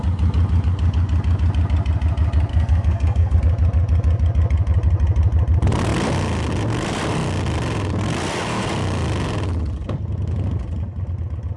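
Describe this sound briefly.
Yamaha Road Star Warrior's air-cooled V-twin engine running at a steady idle.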